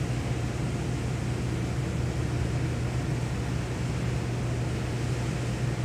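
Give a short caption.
Ship's engines and machinery running with a steady low hum and a few held higher tones, over an even hiss of wind and sea.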